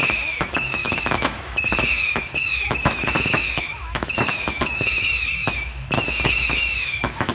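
Consumer fireworks going off in quick succession: a dense run of sharp pops and crackles over a steady high whine that keeps breaking off and starting again about once a second.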